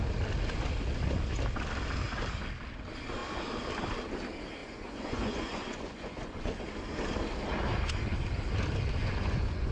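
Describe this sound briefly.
Wind rushing over a GoPro action camera's microphone during a fast mountain bike descent, mixed with the tyres crunching on a dry dirt trail and the bike rattling over bumps, heard as many quick knocks.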